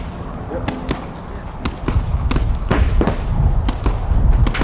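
Paintball markers firing: irregular sharp pops, some in quick runs, coming more often from about two seconds in, over a low rumble.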